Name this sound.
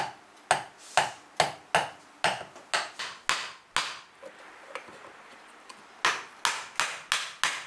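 chisel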